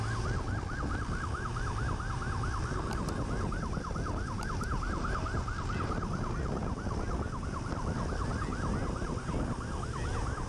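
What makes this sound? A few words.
siren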